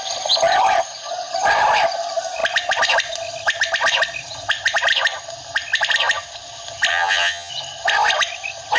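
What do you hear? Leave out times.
Common quail calling over and over, many short sharp notes in quick irregular succession, often overlapping.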